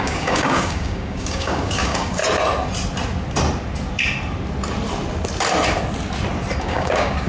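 Background noise of a large indoor hall: a steady low hum with about five short, sharp sounds scattered through it.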